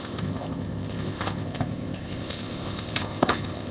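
Small fishing boat's motor running steadily, with a few faint clicks and knocks.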